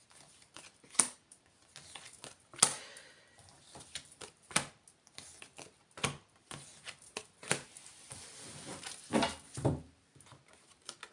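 Oracle cards being dealt one at a time onto a spread on a table mat: about seven sharp card slaps a second or two apart, with soft sliding of cards in between.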